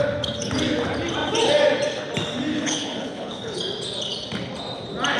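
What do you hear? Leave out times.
Basketball game sounds in an echoing gym: the ball bouncing on the hardwood, sneakers squeaking in short bursts and players calling out.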